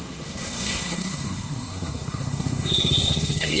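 Motorcycle engine running close by, getting louder toward the end.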